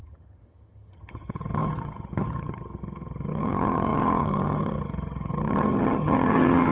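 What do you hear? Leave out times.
Honda 450 single-cylinder four-stroke dirt bike engine under hard throttle, revving up and falling back as it is ridden.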